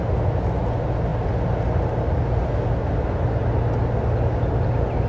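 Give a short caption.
VL10u electric locomotive hauling a freight train as it approaches: a steady low rumble of the locomotive and wagons rolling on the rails, with a continuous low hum.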